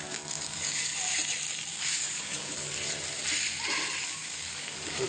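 Chilli sambal paste sizzling in oil in a frying pan, a steady hiss, while a silicone spatula stirs and scrapes it around the pan.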